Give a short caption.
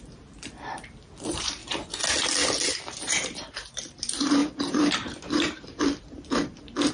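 A person eating close to the microphone: soft chews and crunches.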